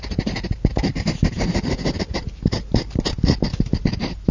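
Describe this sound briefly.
A wooden stick scratching and tapping against a turned wooden bowl close to the microphones: a steady run of small dry clicks and rasps.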